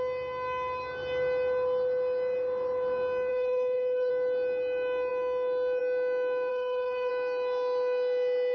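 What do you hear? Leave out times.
American Signal T-128 rotating outdoor warning siren sounding its Alert signal: one steady, unchanging tone. It swells and fades slightly in loudness as the horn turns toward and away from the listener.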